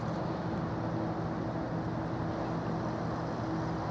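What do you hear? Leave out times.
Steady drone of distant traffic with a constant low hum, and a few faint quick high chirps.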